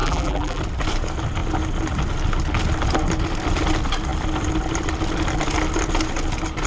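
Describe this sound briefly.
Mountain bike riding fast down a dirt and rock forest trail, heard from a camera on the bike: loud rushing wind on the microphone with rattles and knocks from the bike over roots and rocks.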